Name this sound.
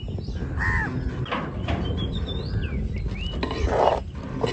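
birds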